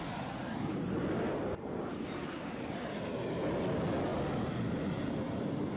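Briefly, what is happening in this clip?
Jet aircraft engines running loud and continuous as jets fly and move across a carrier flight deck.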